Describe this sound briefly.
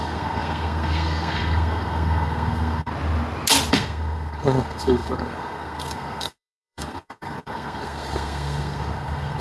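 A compound bow shot.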